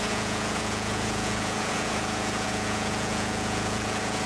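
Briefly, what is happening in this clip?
Motorboat engine running steadily at towing speed, a constant hum under a broad rushing noise of water and wind.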